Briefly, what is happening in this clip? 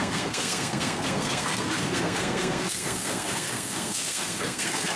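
Baldwin steam locomotive running, a steady hiss of steam over a fast, even clatter.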